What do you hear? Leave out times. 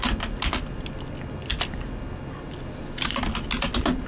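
Typing on a computer keyboard.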